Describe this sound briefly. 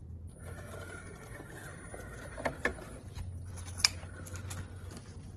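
Electric drivetrain of an Element Enduro Sendero RC trail truck crawling over rounded rocks: a steady low hum with a thin high whine, and a few sharp knocks as the tyres and chassis clatter on stone.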